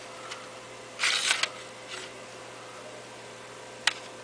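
Plastic CD cases being handled: a short scraping rustle about a second in, then a few sharp plastic clicks near the end.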